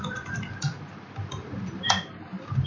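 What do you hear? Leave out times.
Typing on a computer keyboard: irregular key clicks, with a handful of louder strokes.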